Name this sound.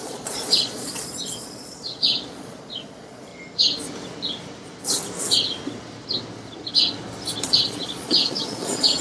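wetsuit, bird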